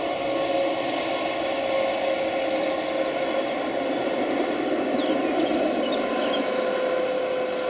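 A 1944 ABDe 2/4 electric railcar running past, a steady high hum over the rushing running noise of its wheels on the rails. The lower running noise drops away near the end.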